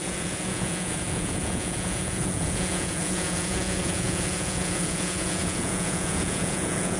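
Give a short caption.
DJI S1000+ octocopter's electric motors and propellers buzzing steadily in flight, with a constant high whine over the hum.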